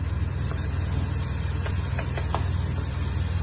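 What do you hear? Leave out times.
Minced beef and diced onion sizzling steadily in a hot frying pan over a gas flame, under a constant low hum. A wooden spoon gives a few light knocks and scrapes as onion is scraped off a chopping board and the pan is stirred.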